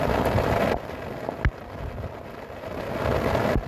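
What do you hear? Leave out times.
Heavy rain with gusting wind buffeting the microphone: a loud, steady rushing noise with a low rumble. It drops away briefly a few times and comes back.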